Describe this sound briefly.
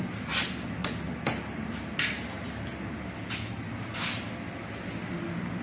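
Scattered light clicks.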